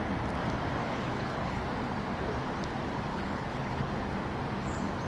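Steady rumble and hiss of an approaching suburban electric train, still some distance off, with a few faint clicks.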